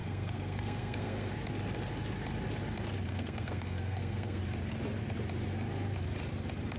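Motorcycle engine running steadily at low speed while being ridden over a rough, damaged road, with a few sharp clicks scattered through.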